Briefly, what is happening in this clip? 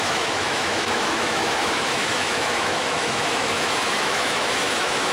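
Steady loud rush of a moving ferry's wake churning white water behind the stern, mixed with wind buffeting the microphone on the open rear deck.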